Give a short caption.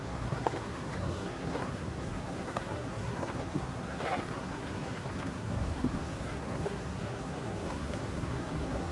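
A steady rushing outdoor noise with scattered small clicks, growing gradually louder.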